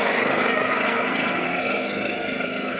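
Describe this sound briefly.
Small 2 kW portable generator's engine running at a steady speed, the generator producing electrical output again after its no-output fault was repaired.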